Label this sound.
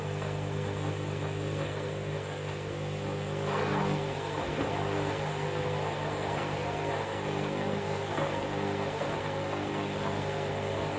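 washing machine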